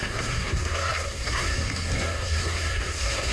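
Handling noise from climbing a rope cargo net: scattered knocks and rubbing against a constant low rumble of wind on the microphone. A faint steady hum underneath stops about halfway through.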